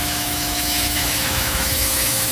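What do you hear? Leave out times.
Parkside PHD 170 D2 electric pressure washer spraying its high-pressure jet onto a stone wall base.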